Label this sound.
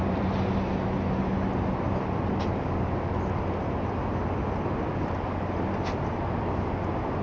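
traffic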